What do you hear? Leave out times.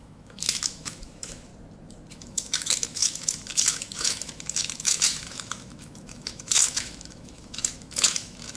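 Magic: The Gathering booster-pack wrapper crinkling and tearing as it is pulled open by hand.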